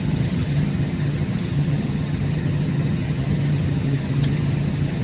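Steady low roar of an airliner in flight as heard inside the passenger cabin: jet engines and rushing airflow, with a little hiss above it.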